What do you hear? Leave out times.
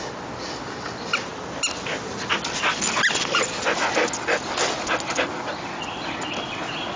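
Chow chow dog playing with a plush toy on grass.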